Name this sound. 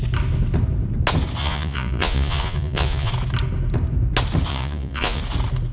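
pistol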